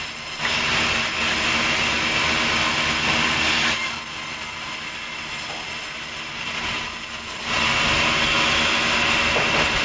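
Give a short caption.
Large vertical sawmill band saw running steadily.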